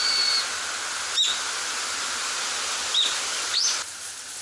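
A few short, high bird chirps and one brief held whistle over a steady background hiss; the hiss cuts off abruptly near the end.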